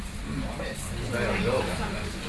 上海浦東新區 - In the ramen shop
In the ramen shop, Binaural recording, Zoom H6+ Soundman OKM II
Shanghai, China, 21 November 2013, ~12:00